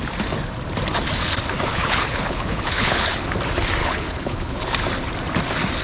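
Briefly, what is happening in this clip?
Wind buffeting the microphone over moving tidal water.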